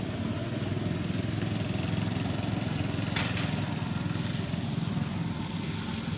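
A small engine running steadily, a faint low hum, with a short scratch about three seconds in.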